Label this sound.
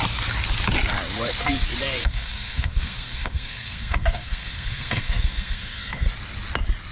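mattock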